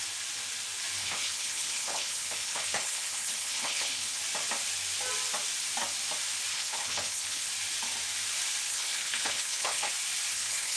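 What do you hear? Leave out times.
Mushrooms and chopped vegetables sizzling in a nonstick frying pan over a high flame while a wooden spatula stirs them, scraping and knocking against the pan at irregular moments over a steady frying hiss.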